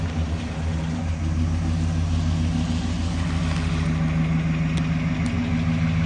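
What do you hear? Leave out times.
1959 Plymouth Sport Fury's 318 V8 running steadily at idle as the car creeps forward out of the garage, freshly rebuilt with new mufflers.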